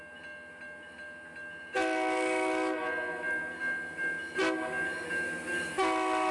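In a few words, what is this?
train horn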